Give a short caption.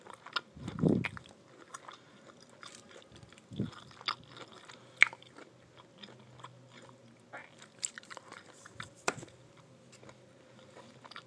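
A person chewing and crunching a meal of fried chicken wings and vegetable fried rice close to the microphone.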